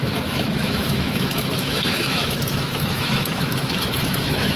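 Water showering from a watering can's rose onto broad plumeria leaves, a steady spray, with a small click about two seconds in.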